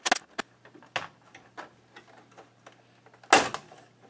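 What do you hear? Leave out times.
Plastic snap-fit clips of an LCD monitor's front bezel clicking and cracking as the frame is pried apart by hand: a string of sharp snaps.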